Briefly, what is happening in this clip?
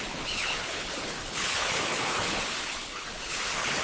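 Ocean waves breaking and washing on a beach.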